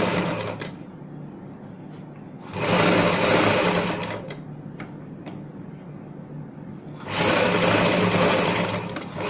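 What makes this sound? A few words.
sewing machine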